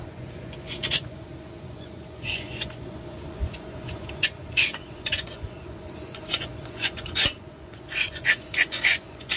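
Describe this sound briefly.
A metal tool scraping and rasping inside the rusty housing of an Alkon NS 150 water pump.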